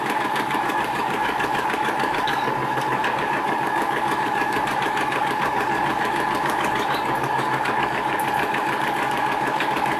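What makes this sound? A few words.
sewing machine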